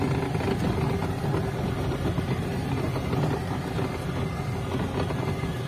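A car driving over a rough dirt and gravel track, heard from inside the cabin: a steady low engine hum under the rumble of the tyres on the stony ground.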